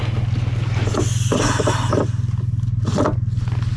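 Ski-Doo snowmobile engine idling steadily, with a few light knocks over it, the loudest just past three seconds in.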